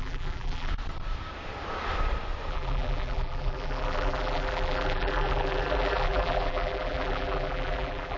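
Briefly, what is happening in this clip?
Airbus A320-214's CFM56 jet engines on landing: a loud jet roar with a heavy low rumble that swells to its peak as the airliner passes close by, with thin fan-whine tones that slowly fall in pitch. The roar carries on, a little lower, as the jet rolls down the runway after touchdown.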